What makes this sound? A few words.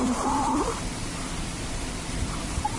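dog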